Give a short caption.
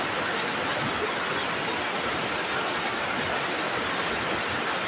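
Mountain waterfall: water falling and splashing in a steady, unbroken rush, with more hiss than rumble.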